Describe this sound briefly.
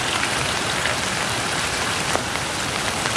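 Steady rain falling on trees and ground, with scattered single drops ticking louder now and then.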